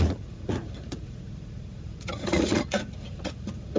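Handling noise in a kitchen: a knock, then a short clatter of metal utensils about two seconds in, and another knock near the end, over a steady low hum.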